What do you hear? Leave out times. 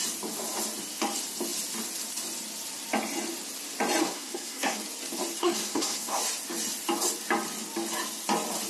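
Chopped bitter gourd, tomato and onion sizzling in hot oil in a non-stick kadai, stirred with a wooden spatula that knocks and scrapes against the pan many times at an irregular pace.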